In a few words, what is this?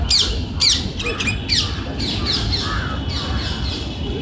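squirrel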